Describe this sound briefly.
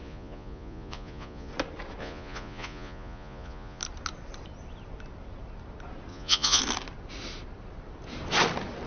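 Crunchy snacks being eaten from a snack bag.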